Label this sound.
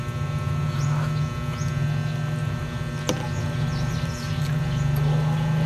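hum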